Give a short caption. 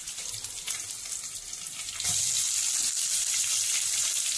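Sliced onions and green chillies frying in hot oil in a stainless steel kadai.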